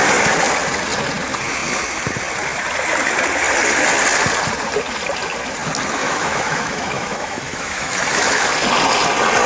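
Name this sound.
waves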